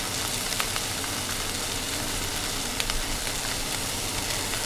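Boneless chicken strips frying in a little oil in a pan: a steady sizzle with a few small crackles.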